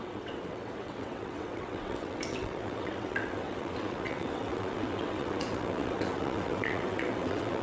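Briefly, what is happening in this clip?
Olive oil pouring steadily from a glass bottle into a Thermomix's stainless steel mixing bowl, a soft trickle that grows gradually louder.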